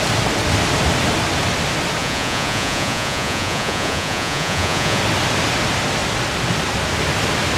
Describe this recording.
Baltic sea shore, recorded from the top of a derelict coastal defence battery. Recorded with ZOOM H5 and Rode NTG3b.